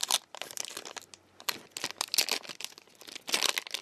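Foil wrapper of a Pokémon trading card booster pack crinkling as it is torn open and handled. The crackling comes in irregular spurts, with a short pause about one and a half seconds in.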